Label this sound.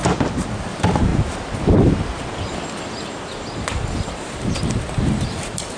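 outdoor ambience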